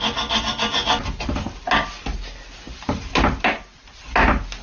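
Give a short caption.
Pliers and a screwdriver scraping and clicking against the rusted metal parts of a filmoscope as it is taken apart.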